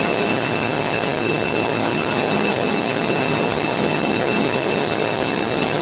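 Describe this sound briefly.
Steady industrial din of a fourdrinier paper machine running: an even rushing noise with a constant low hum and a steady high whine.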